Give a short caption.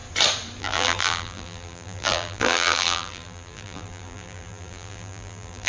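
Short scrapes and knocks of tile-setting work: a trowel and a large porcelain tile buttered with thinset mortar being handled. There are about six brief hard sounds.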